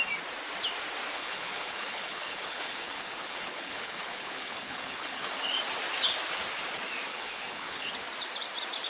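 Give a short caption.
Songbirds chirping and giving fast trills over a steady background hiss, a nature ambience track.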